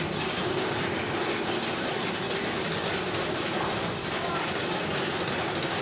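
Mine-train roller coaster running along its track, a steady loud rumble and clatter of the wheels on the rails.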